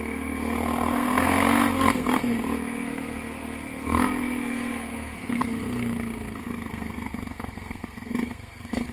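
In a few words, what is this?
ATV engine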